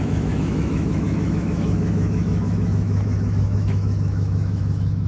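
A vehicle engine idling nearby: a steady low hum with no change in pitch or level.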